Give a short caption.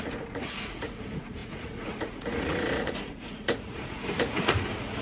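Packaging rustling and scraping as bassinet parts are pulled out of their box, with a few sharp knocks of the pieces against each other.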